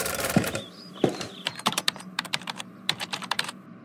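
Laptop keyboard typing: a quick, irregular run of key clicks through the second half, after a short, louder rustling noise at the start.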